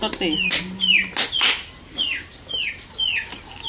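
A bird chirping a string of short falling notes, about two a second, with a few sharp clinks of spoons against bowls in the first half.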